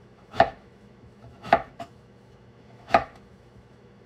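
Kitchen knife slicing through a delicata squash and striking a wooden cutting board: three sharp cuts, one every second or so, with a lighter tap after the second.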